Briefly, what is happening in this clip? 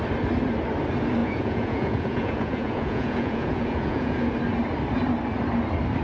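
Express passenger train's coaches rushing past at high speed close by, with loud, steady noise of wheels on the rails.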